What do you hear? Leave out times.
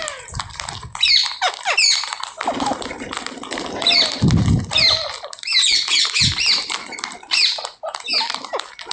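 A feeding flock of rose-ringed parakeets calling in short, shrill squawks and chirps, over a constant patter of sharp clicks from beaks pecking and cracking grain on the hard ground. A few low thumps come in between.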